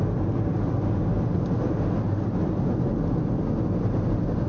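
Steady low rumble of a car driving at road speed, heard from inside the cabin: tyre, engine and wind noise.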